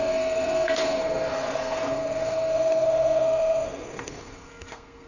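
Woodturning lathe running with a steady motor whine, then switched off about four seconds in, its pitch falling as it winds down to a stop. A short click about a second in.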